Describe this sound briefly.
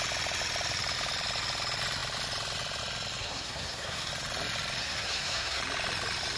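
The small engine of a self-propelled walk-behind wheat reaper runs steadily while the machine travels.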